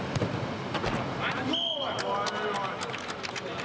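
Football kicked with a sharp thud near the start, then more ball thuds and players' shouts echoing under the air-dome roof. About two seconds in, a short steady whistle blast, typical of a referee stopping play.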